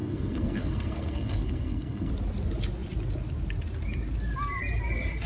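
Leaves and branches rustling and ticking as macaques climb through the tree canopy, over a steady low rumble. From about three and a half seconds in, a few short, thin, high-pitched calls.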